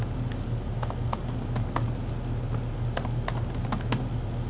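Computer keyboard being typed on, irregular key clicks as a command is entered, over a steady low hum.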